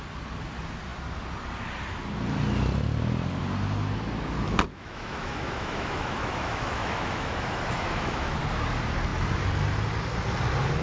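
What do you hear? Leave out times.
Road traffic.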